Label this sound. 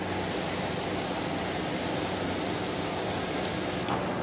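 ambient noise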